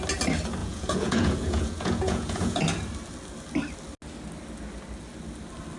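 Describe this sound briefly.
A metal spoon stirring a frying mixture of onion, tomato and ground Maldive fish in a stainless steel pot, scraping and clinking against the pot in quick irregular strokes over a steady sizzle.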